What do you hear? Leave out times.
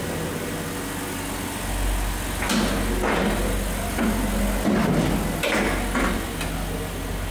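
Adast Maxima 115 paper guillotine cutter running with a steady hum.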